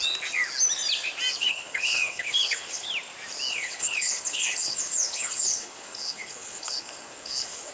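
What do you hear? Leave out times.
A flock of chopi blackbirds calling together in a chorus of quick, sharp whistled notes that slide downward.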